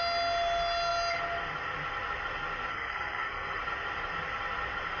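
Sound decoder of a PIKO H0 model DB Class 364 diesel shunter, played through the model's loudspeaker with the shunting-gear function (F7) switched on. It gives a single steady horn blast of about a second, then the recorded diesel engine sound runs on steadily.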